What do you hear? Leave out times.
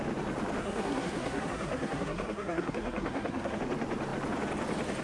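Helicopter rotor chopping steadily.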